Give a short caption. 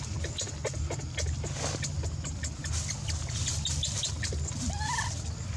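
Dry leaf litter crackling and rustling as a baby macaque picks through it and moves about.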